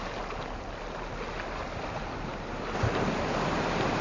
Ulleung-eup foreshore - Ulleung-do foreshore
at the edge of an ancient volcano that rises sharply from the East Sea
Ulleung-gun, Gyeongsangbuk-do, South Korea, 1 June 2012